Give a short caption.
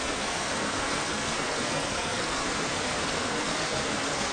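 Steady rain falling: an even hiss, with now and then a sharper drop tap.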